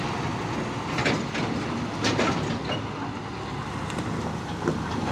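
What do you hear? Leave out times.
Heavy truck's diesel engine running close by as the truck creeps forward.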